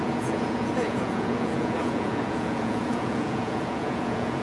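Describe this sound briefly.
Steady hum of a Hurtigruten coastal ship's machinery while under way, several even tones held throughout, with a few faint clicks.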